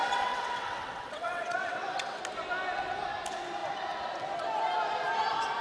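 Sneakers squeaking on an indoor volleyball court: short squeals, some held for about a second, over the steady murmur of the crowd in the hall, with a few sharp taps.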